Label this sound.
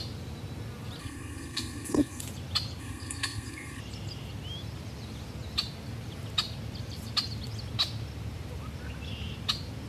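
air rifle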